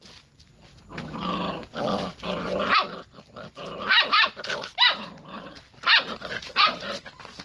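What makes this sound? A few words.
dog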